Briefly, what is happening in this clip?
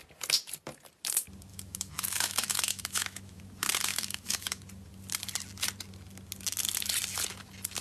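Hands squeezing and pressing slime, giving quick sticky clicks and pops.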